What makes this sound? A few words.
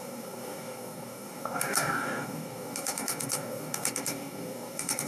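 button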